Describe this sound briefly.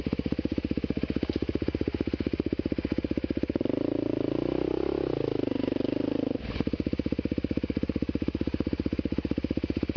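Husqvarna TE511 dirt bike's single-cylinder four-stroke engine running steadily under riding throttle.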